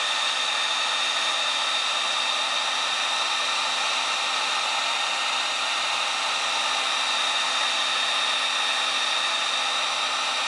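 Electric hot-air heat gun running steadily, a rush of blown air with a steady high whine over it, as it shrinks heat-shrink tubing over a wire splice.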